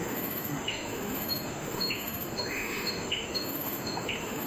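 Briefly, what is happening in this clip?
Rainforest insects buzzing steadily, with a faster pulsing chirp above the drone throughout. Birds call over it.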